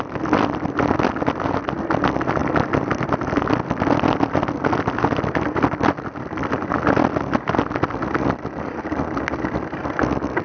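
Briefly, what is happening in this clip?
Road noise from a camera on a road bike ridden on tarmac: a steady rumble of tyres and moving air, broken by frequent irregular knocks and rattles as the bike goes over the road surface.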